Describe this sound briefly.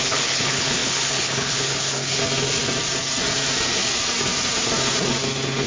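Steady hiss of background room and microphone noise, with a faint high-pitched whine and a faint low hum.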